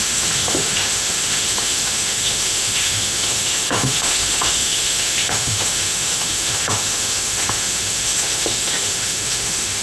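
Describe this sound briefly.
Chef's knife slicing a red onion on a wooden cutting board.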